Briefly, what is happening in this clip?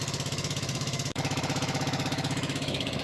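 Motorised outrigger boat's inboard engine running steadily under way, a loud, fast, even chugging throb.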